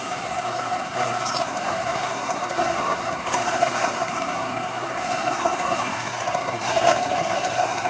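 Milling machine with an end mill cutting along the side of a metal plate: the spindle runs with a steady whine and hum under the noise of the cut, swelling slightly a few times as the cutter feeds along.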